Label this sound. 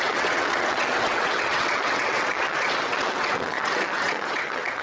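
applause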